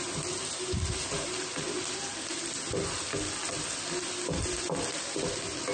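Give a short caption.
Chopped onion and sliced garlic sizzling in hot oil in a frying pan, with a wooden spatula scraping and tapping against the pan again and again as it stirs them.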